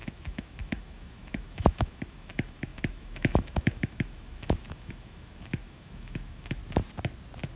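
Stylus nib tapping and clicking on an iPad's glass screen during handwriting: faint, irregular clicks several times a second.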